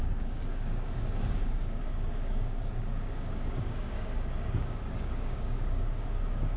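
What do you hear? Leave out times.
In-cabin sound of a 2020 Mahindra Thar crawling over a rough dirt track: steady engine and drivetrain noise under a deep rumble, with a few light knocks.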